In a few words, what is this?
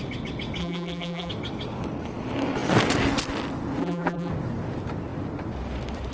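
vehicle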